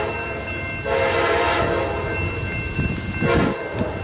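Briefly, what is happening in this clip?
Amtrak passenger train, a GE P42 diesel locomotive leading bilevel Superliner cars, sounding its air horn in a series of long blasts as it approaches a grade crossing.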